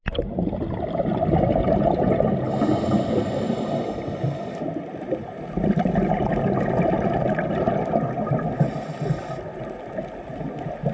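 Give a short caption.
Underwater scuba breathing through a regulator, picked up by the camera.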